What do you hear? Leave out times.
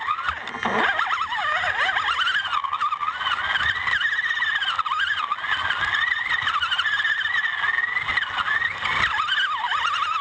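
Axial AX10 RC rock crawler's electric motor and gear drivetrain whining, the pitch wavering up and down with the throttle, with occasional knocks as the chassis climbs over rocks and leaves.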